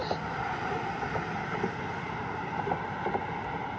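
Steady road traffic noise from cars passing on the highway lanes beside the bridge sidewalk.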